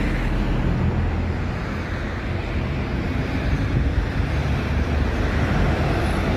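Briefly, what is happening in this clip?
City buses and other traffic passing on a busy avenue: steady engine rumble and tyre noise.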